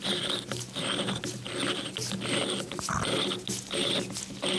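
Brand-new K72-250 four-jaw lathe chuck, its jaw screw turned with the chuck key, giving a run of short, dry, gritty scraping crunches with small clicks. It sounds completely dry: the screw and jaw have no lubrication at all.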